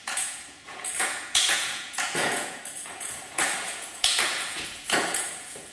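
Table tennis balls clicking off bats and tables in ongoing rallies, about two sharp hits a second, each hit echoing in a large hall.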